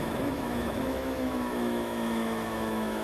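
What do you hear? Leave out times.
Aprilia RSV 1000 R's V-twin engine running hard on track, heard from the bike with wind rush.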